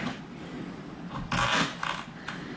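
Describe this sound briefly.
Hand cutters snipping plastic weed whacker line flush at a cabinet door's screw hole, with small handling clicks: a few faint sharp snips and clicks.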